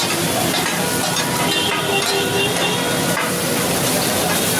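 Goat brains sizzling in a hot pan while a metal spatula stirs them, clinking sharply against the pan about every half second over the steady frying hiss.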